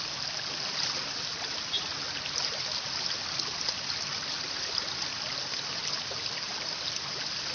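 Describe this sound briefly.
Shallow stream running and splashing around hands working in the water.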